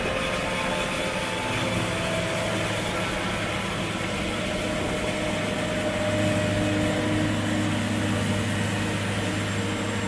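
John Deere 7250 self-propelled forage harvester running steadily while chopping standing corn and blowing the silage into a towed wagon: a constant low engine hum with the noise of the chopping and blowing over it.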